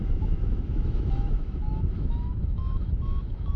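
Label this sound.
variometer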